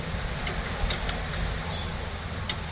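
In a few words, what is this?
songbird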